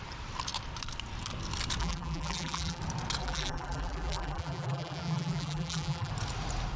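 Metal pliers and the popper's treble hooks clicking and clinking in quick, irregular taps while the hooks are worked out of a bluefish's mouth, over a steady low rumble.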